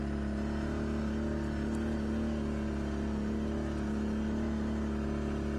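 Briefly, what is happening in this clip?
Can-Am ATV engine pulling away.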